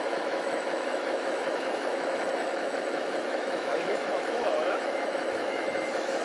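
Radio-controlled scale model trucks and excavator running, a steady mechanical hum with one held tone that does not change.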